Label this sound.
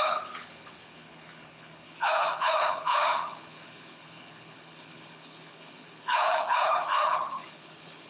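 dog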